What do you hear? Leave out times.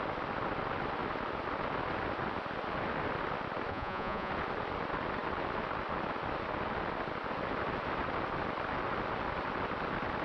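Steady rush of wind over the onboard camera of a Sonicmodell Mako FPV flying wing in cruise, with a faint steady whine from its electric motor and APC 7x5 propeller underneath.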